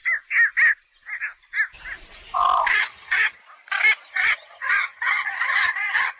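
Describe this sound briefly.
Calls of Javan pond herons (blekok sawah) played as a bird lure.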